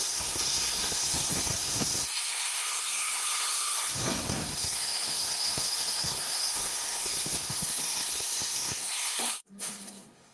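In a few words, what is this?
angle grinder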